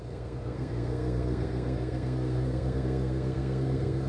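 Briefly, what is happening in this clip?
Motorcycle engine running steadily at low road speed, heard from the rider's own bike.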